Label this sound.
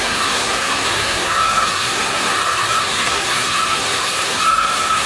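backup alarm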